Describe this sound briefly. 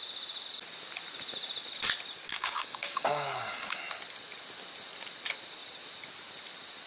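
Insects chirping steadily in a dense, shimmering chorus.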